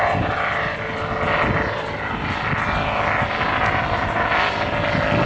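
Propeller engine of a high-wing ultralight aircraft climbing out overhead after takeoff, a steady buzzing drone.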